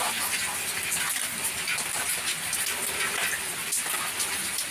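Footsteps going down wet concrete steps: irregular taps and scuffs, about one or two a second, over a faint steady background hiss.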